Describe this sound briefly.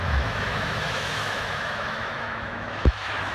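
Off-road trucks' engines revving as they drive through shallow water, with a continuous wash of spray and splashing.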